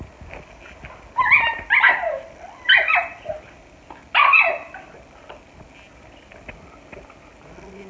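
Small pinscher-type dogs squabbling over a bone: about four short, high whining yelps between about one and four and a half seconds in, then only faint scuffling.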